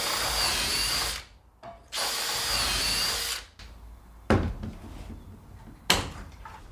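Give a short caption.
Makita cordless drill boring shelf-pin holes through a plastic drilling jig into plywood.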